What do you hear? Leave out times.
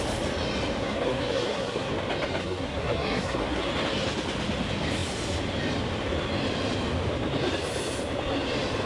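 A Norfolk Southern GE C44-9W locomotive's horn blows for a grade crossing in broken blasts.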